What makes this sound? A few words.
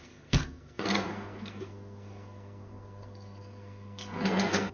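kitchen knocks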